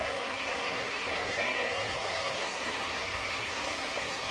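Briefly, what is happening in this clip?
O scale model trains running, with the steady rolling noise of cars passing close by on the track.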